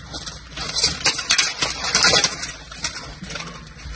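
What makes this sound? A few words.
sword clash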